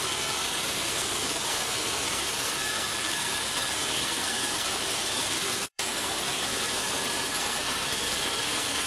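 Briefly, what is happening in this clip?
Helicopter cabin noise in flight: the steady, dense sound of the turbine and rotors with a thin, high, steady whine on top.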